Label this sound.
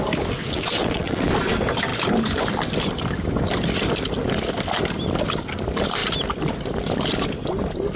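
water lapping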